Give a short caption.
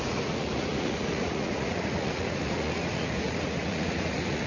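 Loud, steady rushing of a fast, rocky mountain stream.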